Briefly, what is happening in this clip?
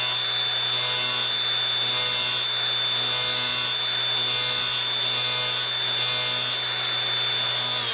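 Angle grinder with a flap disc running at speed and sanding down cut-off plastic ribs on a UTV hood, a steady high whine over a low hum.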